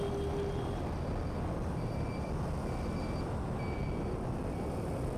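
Motor scooter running steadily through busy motorbike traffic: constant engine and road noise.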